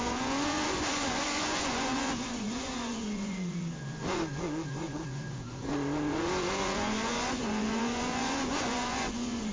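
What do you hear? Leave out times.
Engine of an open-cockpit sport prototype race car heard from on board, running loud at full throttle, its pitch climbing through the gears and dropping away several times as the car slows for bends.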